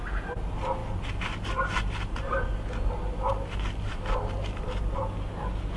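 Short animal calls repeating every half second or so, with bursts of scraping strokes from a conical metal hand grater about a second in and again near the end.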